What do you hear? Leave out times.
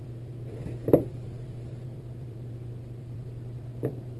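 A smartphone being set down and shifted on a wooden desktop: three light knocks.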